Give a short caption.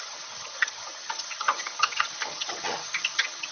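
Potato slices deep-frying in hot oil in a kadhai, sizzling steadily.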